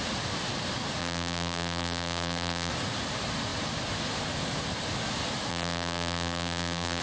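The Pailón del Diablo waterfall, a large volume of water plunging into its rocky gorge, making a loud, steady, unbroken rush.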